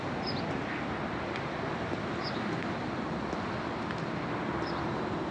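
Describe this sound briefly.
Roadside outdoor ambience: a steady hiss of distant traffic.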